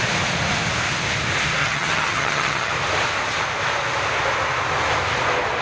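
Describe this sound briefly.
Boeing 777F freighter with GE90 jet engines landing on a waterlogged runway.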